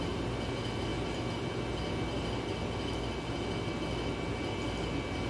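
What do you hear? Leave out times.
Steady mechanical hum and hiss with several faint steady high whining tones, unchanging throughout.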